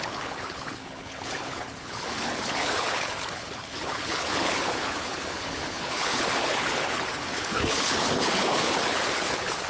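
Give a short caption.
Underwater water noise picked up by a camera on a speargun.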